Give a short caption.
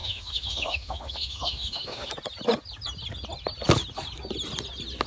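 A brood of young chicks peeping continuously, many high chirps overlapping.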